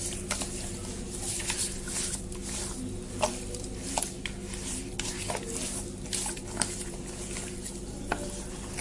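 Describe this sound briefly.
Bare hand massaging a raw ox tongue coated in salt and lemon juice in a plastic bowl: wet rubbing with many small irregular clicks and slaps as the meat is pressed and turned, over a steady low hum.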